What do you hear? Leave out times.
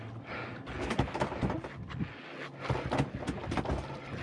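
A conventional fishing reel being cranked hard against a heavy fish: irregular clicks and knocks from the reel and rod handling over a steady hiss of wind and water.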